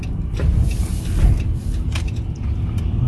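Car driving slowly, heard from inside the cabin: a steady low rumble of engine and tyres with a faint steady hum, and a brief hiss about half a second in.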